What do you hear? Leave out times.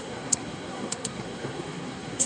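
About nine faint, sharp computer mouse clicks, scattered and some in quick pairs, over a quiet hiss.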